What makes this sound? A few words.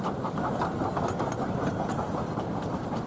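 train wheels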